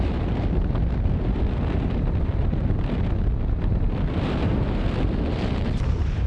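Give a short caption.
Wind rushing over the microphone of a camera on a moving motorcycle.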